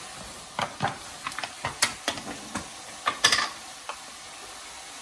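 Light, irregular clicks and taps from a plastic jar of garlic paste being picked up and its lid twisted open, with a quick cluster of clicks a little before four seconds.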